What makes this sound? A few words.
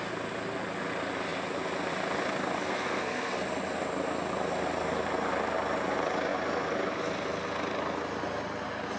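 helicopter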